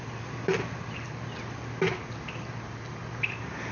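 Two sharp taps about a second and a half apart over a low steady hum, with a brief faint chirp near the end.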